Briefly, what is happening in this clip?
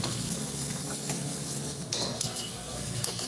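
Chopped onion and bell peppers sizzling in hot oil in a wok as they are stirred with a metal ladle, over a steady low hum.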